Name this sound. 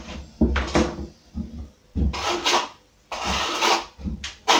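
plastering trowel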